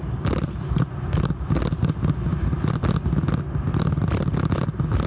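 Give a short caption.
Noise of riding a bicycle along a sidewalk with a hand-held phone: wind rumble on the microphone and road traffic.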